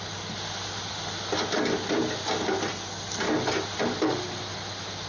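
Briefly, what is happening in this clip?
Chips deep-frying in a commercial electric deep fryer: a steady sizzle of bubbling hot oil.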